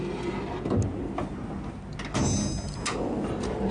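Metal tool chest drawers sliding shut and open, with knocks and one loud metallic clank about two and a half seconds in that rings on briefly.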